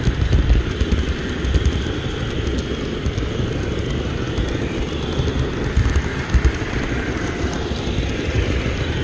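HO scale model train rolling along the track, heard from a camera riding on it: a steady rumble with light, irregular clicks from the wheels on the rails.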